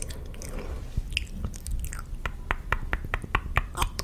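Wet, spitty mouth sounds close to the microphone for an ASMR 'spit painting' trigger: a string of quick smacks and clicks, sparse at first and then about four or five a second in the second half.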